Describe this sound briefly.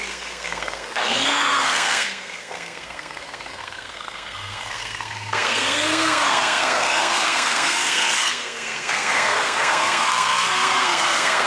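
Large angle grinder running a polishing pad against an aluminum driveshaft, its high motor whine sagging and recovering in pitch as the pad is pressed into the metal.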